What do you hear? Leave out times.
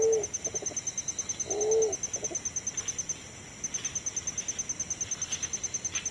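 Pigeons cooing.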